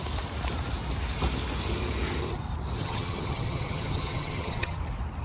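Surpass Wild 6x6 RC crawler's electric motor and gearbox whining faintly as it creeps over a log, the high whine starting and stopping twice with the throttle, over the rustle of dry leaves under its tyres.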